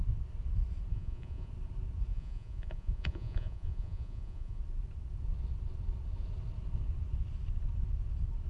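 Wind buffeting a pole-mounted camera's microphone during a tandem paragliding flight: a steady low rumble, with a few brief clicks about three seconds in.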